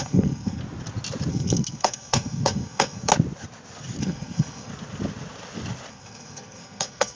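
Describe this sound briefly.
Wooden bee package being shaken over an open hive to dump the bees onto the frames.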